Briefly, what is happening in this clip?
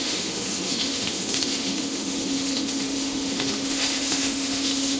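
Battered banana fritters sizzling and crackling as they fry in oil and butter in a wok, with a spatula turning them in the pan. A steady low hum runs underneath.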